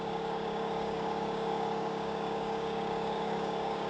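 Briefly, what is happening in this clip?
Wen 56203i 2000-watt inverter generator running steadily under about a 1400-watt load, a loud, even engine drone with no change in speed.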